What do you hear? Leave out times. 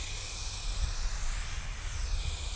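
Aerosol spray paint can hissing in long continuous sprays during the fill-in of a graffiti piece.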